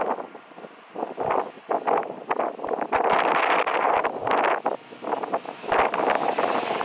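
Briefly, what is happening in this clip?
Wind buffeting an outdoor microphone in irregular gusts.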